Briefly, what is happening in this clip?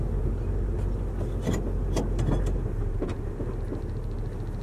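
1971 Dodge Coronet's engine running steadily with a low hum, heard from inside the car's cabin, with a few light clicks.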